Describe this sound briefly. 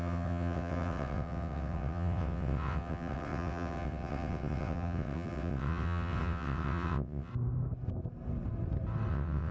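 MotoJet mini jet boat's engine running steadily as the boat travels down the river, a constant drone with a couple of brief dips.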